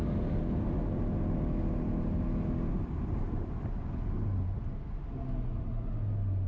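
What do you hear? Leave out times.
Renault Clio 182's 2.0-litre four-cylinder engine heard from inside the cabin, rising and falling in pitch as it accelerates, changes gear and brakes, over steady road and tyre noise.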